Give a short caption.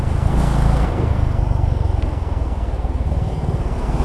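Honda CB350RS single-cylinder engine running as the motorcycle is ridden, with road noise.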